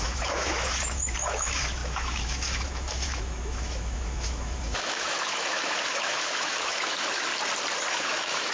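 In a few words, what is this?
stream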